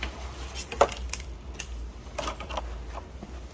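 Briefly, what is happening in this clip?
Light handling of packaging: soft taps and plastic clicks as Pokémon booster packs are taken from a clear plastic tray.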